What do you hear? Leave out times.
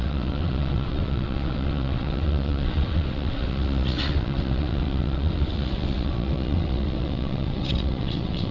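Toronto streetcar running along its street track, heard from on board.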